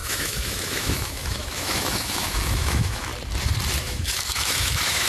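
Crinkly rustling of a woven plastic sack being handled and pulled aside from fruit on a papaya tree, with a few low rumbling thumps.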